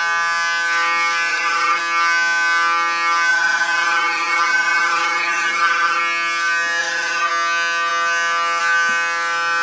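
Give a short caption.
Electric hair clipper running with a steady buzz as it is passed over the scalp, cutting the hair very short.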